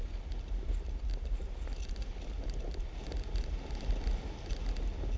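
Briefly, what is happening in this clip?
Wind buffeting the microphone of a moving bicycle on an asphalt path, a steady low rumble with tyre noise on the pavement and faint light rattling ticks from the bike.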